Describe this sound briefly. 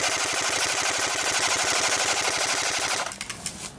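Airsoft M60-style electric machine gun firing full-auto bursts, a fast, even rattle of the motor-driven gearbox cycling.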